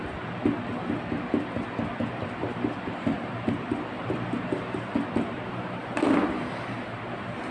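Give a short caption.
Painting tools being handled on a work table.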